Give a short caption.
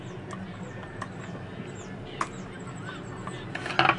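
A few sharp metal clicks and taps from screwdriver work on an industrial sewing machine's needle and presser-foot area.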